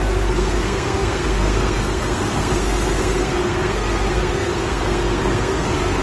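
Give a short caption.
Steady machinery drone on a docked car ferry's enclosed vehicle deck: an even hum over a low rumble, with no change in pace.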